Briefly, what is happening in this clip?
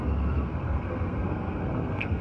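Steady wind and lapping water on the microphone.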